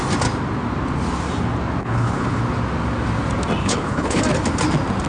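Plastic cling film pulled off a roll and stretched and crinkled over foam takeaway trays, crackling near the start and again from about four seconds in, over a steady low hum of road traffic.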